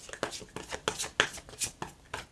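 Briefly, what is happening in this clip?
A tarot deck (Light Seer's Tarot) being shuffled by hand.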